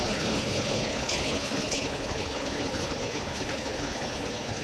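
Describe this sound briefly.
Steady hiss of food frying in a large aluminium kadai over an LPG gas burner.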